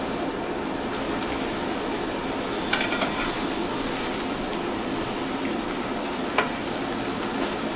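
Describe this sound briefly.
Eggs sizzling steadily in a little olive oil in a nonstick frying pan, with a few light knocks of a nylon spatula against the pan as the folded egg is cut and moved.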